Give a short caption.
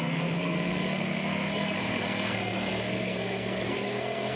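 305 cubic-inch Chevrolet V8 of a bomber-class race car, heard from inside its stripped cockpit. It runs hard on the straights.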